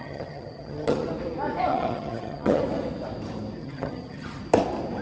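Soft-tennis rally: three racket strikes on the hollow rubber ball, about a second and a half to two seconds apart, each ringing on in a large indoor hall. The last strike, near the end, is the loudest.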